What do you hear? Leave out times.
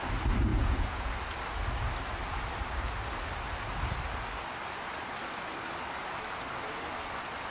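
Steady rain falling, an even hiss, with two low rumbles.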